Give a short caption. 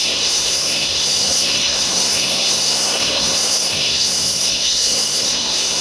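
Chorus of tropical insects: several steady high-pitched trills over a rhythmic pulsing buzz.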